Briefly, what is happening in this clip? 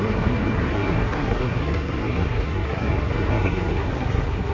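A vehicle engine running steadily on the move.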